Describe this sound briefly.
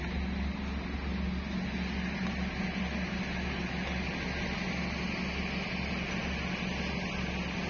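Steady low engine drone of a small boat under way.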